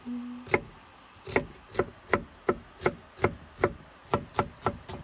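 Chef's knife dicing spring onion on a wooden cutting board: a run of sharp knocks as the blade strikes the board, two slow ones and then a steady rhythm of about three a second.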